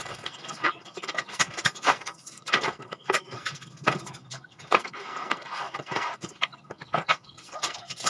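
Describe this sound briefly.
A table saw runs steadily.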